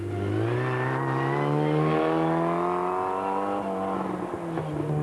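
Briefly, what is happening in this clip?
Formula Ford single-seater engine revving hard and dropping back again and again.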